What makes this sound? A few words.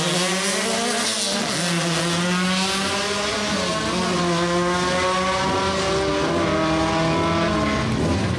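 race car engine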